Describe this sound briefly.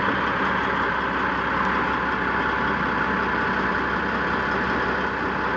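Peterbilt semi truck's diesel engine idling, a steady even hum.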